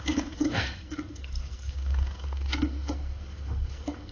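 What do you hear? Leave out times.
Zebra finch moving about close by: faint, scattered light taps and scratches, over a low steady hum.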